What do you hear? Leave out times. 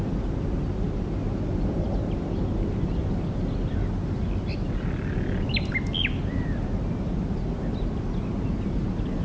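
Common nightingale giving scattered short whistled notes and chirps.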